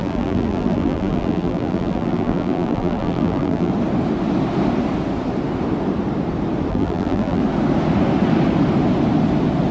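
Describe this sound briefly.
Sea surging and washing against an open door of a ship's lower deck.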